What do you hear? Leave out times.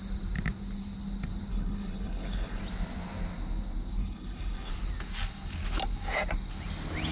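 Handling noises from inside a parked car.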